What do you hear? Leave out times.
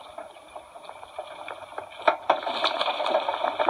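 Eagle nest cam's microphone picking up a rushing, rustling noise as the nest shakes in an earthquake, heard through a screen's speaker. It builds gradually.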